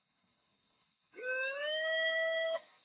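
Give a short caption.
Metal detector giving a target tone over a buried object.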